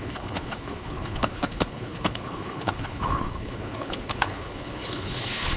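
Stylus tapping and sliding on a pen tablet during handwriting: a string of faint, irregular clicks, with a brief soft rush of noise near the end.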